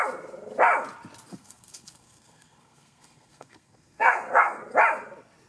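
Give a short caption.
Small Pekingese–Chihuahua mix dog barking in short runs.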